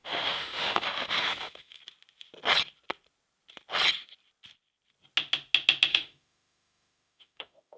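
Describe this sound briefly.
A low hummed tone with a dip in pitch.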